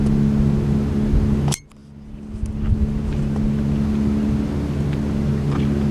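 Steady low hum. A single sharp click about two seconds in, after which the sound cuts out briefly and fades back in.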